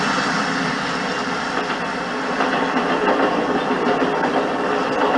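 A car driving along a street, with steady engine and road noise.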